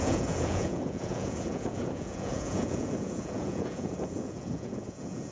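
Freight train of empty log wagons rolling over a rail bridge, a steady rumble and rattle that slowly fades as the last wagons pass and move away; the higher hiss drops off about half a second in.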